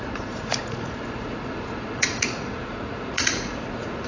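Kitchen utensils clicking and tapping against a cooking pot: about six short, sharp clicks, two of them in quick pairs, over a steady low hum.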